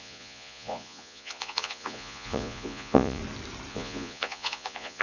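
Onion, garlic and ginger sautéing in oil in a nonstick frying pan: a faint sizzle under sharp clicks and scrapes of a utensil stirring against the pan. The clicks come in short clusters, about one and a half seconds in, once loudly in the middle, and again near the end.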